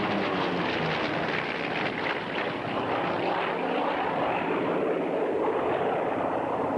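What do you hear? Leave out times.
F4U Corsair's Pratt & Whitney R-2800 18-cylinder radial engine running at high power on a display pass: a loud propeller drone whose pitch bends up and down as the plane passes.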